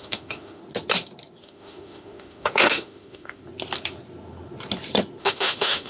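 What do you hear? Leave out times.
Hands working on a DeWalt hammer drill.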